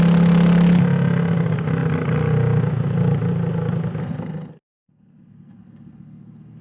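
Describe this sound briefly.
Garden pulling tractor's engine running at full throttle under load as it drags a weight-transfer sled, loud and steady.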